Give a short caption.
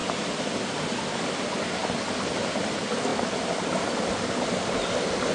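Stream water running and trickling among rock pools.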